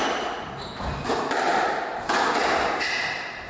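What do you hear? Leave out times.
Squash rally: the ball struck by rackets and hitting the court walls in a run of sharp, irregular thuds, with shoes squeaking on the wooden floor, all echoing in the enclosed court.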